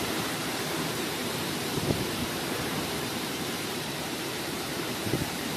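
Heavy cyclone rain pouring in a steady rush, with strong wind, and two brief low thumps about one and a half and five seconds in.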